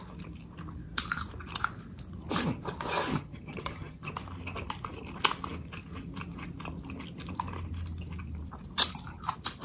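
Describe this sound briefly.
A person chewing and smacking soft food close to the microphone, with many irregular sharp mouth clicks, while eating catfish and radish from tamarind soup by hand.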